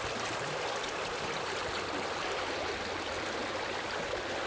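Steady rush of running water, as of a flowing stream.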